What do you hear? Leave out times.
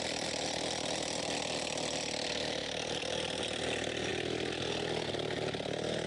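Powered rock breaker hammering into rock, a loud, steady mechanical clatter with no let-up.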